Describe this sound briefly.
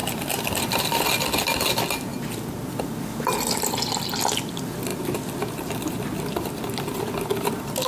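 Wire whisk rattling and scraping against a ceramic bowl in several bursts with short pauses, beating egg yolks, sugar and cornstarch with milk into a thin, frothy custard base, with liquid splashing as it is stirred.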